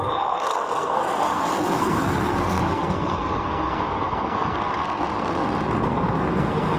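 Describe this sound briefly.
Lockheed Martin F-35A fighter's Pratt & Whitney F135 turbofan.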